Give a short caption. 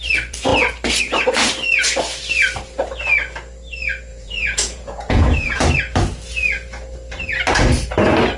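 Chickens calling over and over in short, high, falling notes. Several sharp knocks and clatters come from cooking pots being set down on a table.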